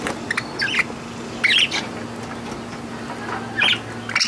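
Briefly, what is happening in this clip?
Budgerigars giving short, scattered chirps with wings flapping as they land and shift about.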